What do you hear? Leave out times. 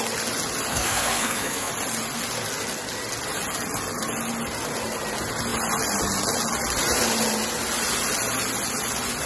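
Shark Navigator upright vacuum running steadily on a rug.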